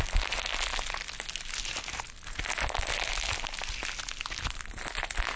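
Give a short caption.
Yellow foam-ball slime (floam) being stretched, folded and squeezed by hand, with crackling and crunching of the foam beads.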